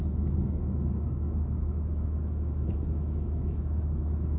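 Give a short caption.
Steady low rumble of a car driving, engine and tyre noise heard from inside the cabin.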